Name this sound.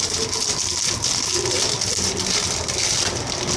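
plastic wrapper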